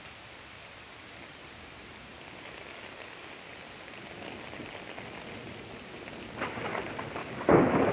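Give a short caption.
Heavy rain falling steadily on an umbrella overhead.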